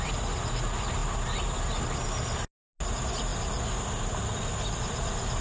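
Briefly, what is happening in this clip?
Steady high-pitched chorus of singing insects.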